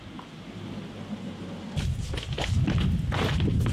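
Footsteps of someone walking, starting about two seconds in as irregular knocks over a low rumble.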